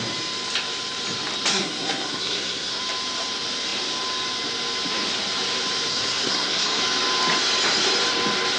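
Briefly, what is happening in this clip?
Factory machinery running.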